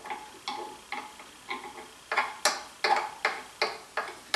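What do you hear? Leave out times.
Sharp clicks and taps from clamps and wooden boards being handled on a workbench.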